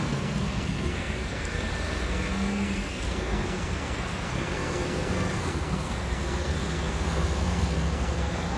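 Street traffic: cars driving past on a busy city avenue, a steady rumble of engines and tyres, with engine hums rising and fading as vehicles go by.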